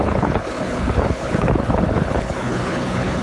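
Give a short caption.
Monterey 180 motorboat's engine running steadily under way, with wind on the microphone and rushing water that swells in louder surges several times.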